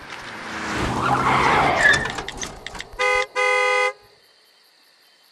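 A car approaches and goes by with rising engine and tyre noise that peaks about one and a half seconds in, then its horn sounds twice, a short beep and a longer blast. After that only faint crickets remain.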